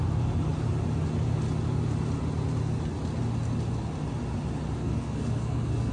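Steady low hum and rumble of open refrigerated supermarket display shelves running.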